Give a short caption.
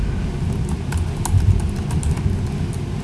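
Typing on a laptop keyboard: irregular key clicks over a low, steady room hum.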